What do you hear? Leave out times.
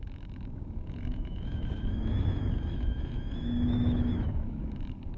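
EasyStar model plane's brushless electric motor and propeller whining in flight, with air rushing past the onboard camera's microphone. The whine's pitch rises and falls.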